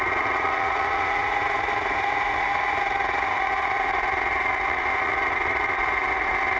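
2009 Kawasaki ZX-6R's 599 cc inline-four engine running hard while riding at speed on a race track, heard from the bike's tail. Its note stays steady and loud, with only slight drifts in pitch.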